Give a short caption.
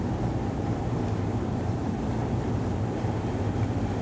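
Industrial stainless-steel apple washing machine running: a large spiral screw drives the apples through the water sprays with a steady low hum and spray noise. A few short clattering knocks come from apples tumbling onto the steel.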